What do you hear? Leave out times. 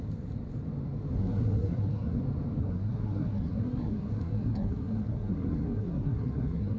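Cabin noise of a 2022 Toyota Avanza 1.3 CVT on the move: a steady low rumble of tyres and engine.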